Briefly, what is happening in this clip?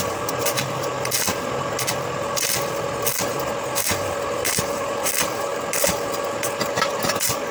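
Stick welding a corner joint in hollow square iron, the arc struck and broken in short bursts.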